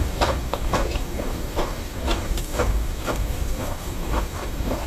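Close-miked eating of pounded yam fufu and ogbono okra soup: faint, wet chewing and lip smacks, small mouth clicks coming a few times a second.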